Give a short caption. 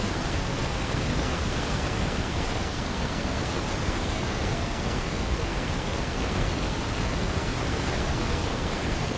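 Steady, even hiss with nothing else on it: recording noise such as tape hiss.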